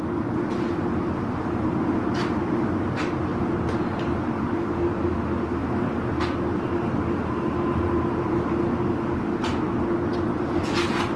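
Steady low background hum with a constant low tone, with a few faint, light ticks scattered through it.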